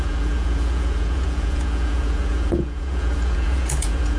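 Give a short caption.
A steady low electrical hum on the recording.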